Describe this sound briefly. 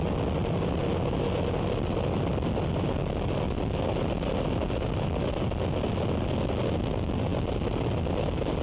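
Steady rush of wind and road noise from a vehicle driving at highway speed, without change throughout.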